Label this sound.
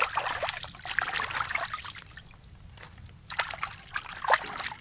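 water splashing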